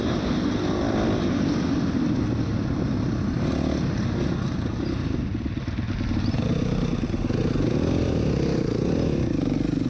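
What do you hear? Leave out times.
KTM dirt bike engine on the move, revving up and down repeatedly as the bike rides across a rough field. It starts quieter.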